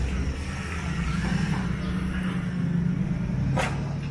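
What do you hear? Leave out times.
City street traffic with a heavy vehicle's engine running close by, its low hum shifting in pitch as it moves off.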